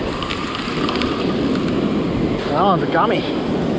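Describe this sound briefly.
Wind buffeting the microphone over breaking surf, a steady rough noise.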